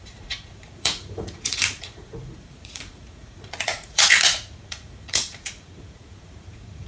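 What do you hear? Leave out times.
Clear sticky tape pulled off a roll and torn off in a series of short noisy bursts.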